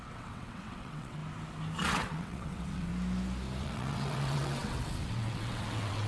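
A motor engine running steadily nearby, its low hum drifting slightly in pitch, with a short loud rushing noise about two seconds in.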